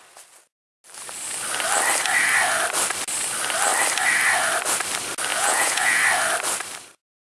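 Amplified playback of a ghost box app's faint, garbled voice response, taken as 'I'm here', repeated three times over heavy hiss. It starts about half a second in after a brief dead gap.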